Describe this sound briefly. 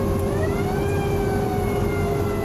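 Federal Q mechanical siren on a fire engine, heard from inside the cab.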